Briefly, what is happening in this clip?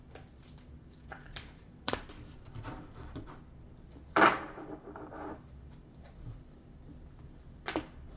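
Rigid plastic card holders clacking against each other as graded-style sports cards are flipped one by one from the front to the back of a stack.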